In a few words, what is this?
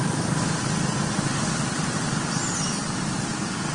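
rumble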